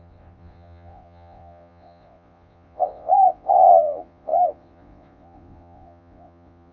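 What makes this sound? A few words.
dove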